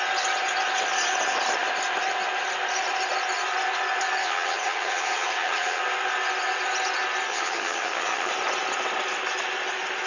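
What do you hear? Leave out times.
Steady mechanical whine with several constant tones over a hiss, from the motor and gearing of the museum's revolving viewing platform as it turns slowly past the panoramic mural.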